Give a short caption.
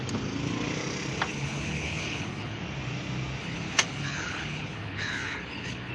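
Crows cawing several times outdoors, with two sharp clicks.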